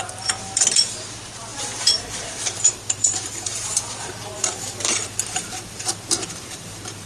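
Steel Allen keys and a steel pipe clinking and tapping against the lathe's cast-iron bed as a hex key is fitted into a socket-head bolt and the pipe slid over it for extra leverage: a scatter of light metal clicks.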